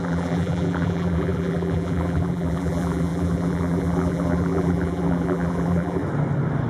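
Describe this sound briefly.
Engines of several Spitfires in flight overhead, a steady drone with several engine notes overlapping and shifting slightly in pitch.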